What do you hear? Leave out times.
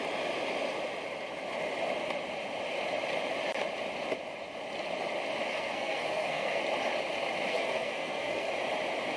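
Whitewater rushing through a rocky river rapid.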